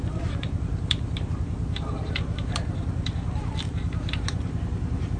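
Irregular sharp clicks and taps, a few a second, as a flashlight and rough jade stones are handled against each other, over a steady low hum.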